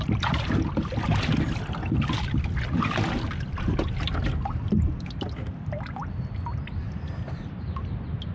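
Water sloshing and splashing in a plastic tub as a sluice box section with a Sawtooth Mat is worked in it to wash the gold concentrates off, during a sluice cleanout. One sharp knock about four and a half seconds in, then water trickling and dripping off the lifted section.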